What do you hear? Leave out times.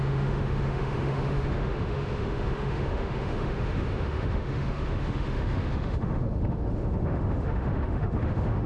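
Yamaha 115 four-stroke outboard running at speed under way, a steady engine drone over the rush of the wake and spray.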